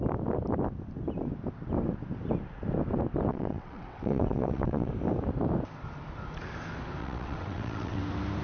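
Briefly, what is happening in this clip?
Gusty wind buffeting the camera microphone in rough, irregular blasts, over the steady rush of road traffic.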